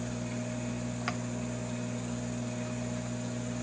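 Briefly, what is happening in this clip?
Aquarium pump humming steadily with a low, even drone, and a few scattered clicks.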